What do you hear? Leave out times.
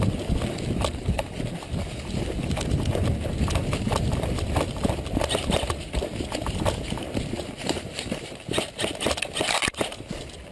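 Quick footsteps over a forest floor of dry leaves and twigs, heard close up from a head-mounted camera, with rustling and a low rumble of movement on the microphone.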